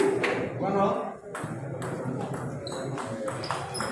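Table tennis rally: the ball clicks sharply off the paddles and bounces on the table, about six hits in quick, uneven succession. Voices are heard in the first second.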